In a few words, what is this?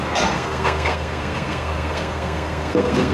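machine hum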